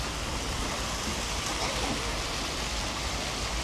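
Steady hiss of splashing water from a swimming pool's water jets, with no single splash standing out.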